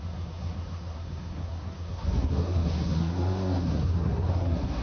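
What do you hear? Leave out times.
Rally car engine idling.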